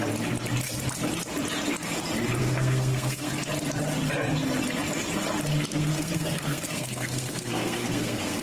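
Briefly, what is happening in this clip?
Water poured from a cut-off plastic jug over a man's head and face, splashing and running off into a shallow pool of spring water on the rock floor.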